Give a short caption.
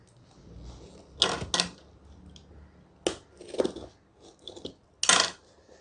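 Cardboard shipping box handled and knocked against a glass tabletop while its packing tape is slit with a utility knife: a few short, sharp scrapes and knocks.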